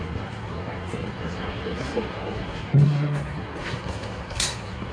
Wollankstraße, Berlin - in front of a supermarket, shopping trolleys, customers. The supermarket is attracting many inhabitants of Soldiner Kiez. Sometimes they stop for a chat.
[I used the Hi-MD-recorder Sony MZ-NH900 with external microphone Beyerdynamic MCE 82]
Wollankstraße, Berlin - Vor dem Supermarkt, Einkaufswägen, Kunden. Der Supermarkt zieht viele Einwohner aus der Umgegend an. Manchmal ist sogar Zeit für einen kurzen Schwatz.
[Aufgenommen mit Hi-MD-recorder Sony MZ-NH900 und externem Mikrophon Beyerdynamic MCE 82]
Berlin, Germany, 13 October 2012